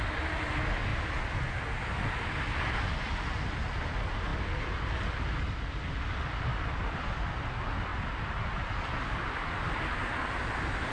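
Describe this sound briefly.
Steady low rumble and rushing noise of a vehicle in motion.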